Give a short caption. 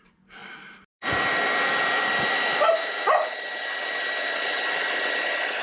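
Hand-held hair dryer blowing steadily with a thin whine, held against a fibreglass boat hull to heat and soften the coating so it will peel.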